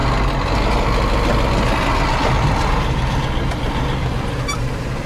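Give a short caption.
KamAZ 6x6 truck's V8 diesel engine running under load, heard from inside the cab as the truck drives on a muddy dirt track.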